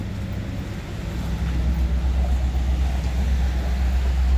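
Low, steady rumble of downtown street traffic, growing louder over the last few seconds.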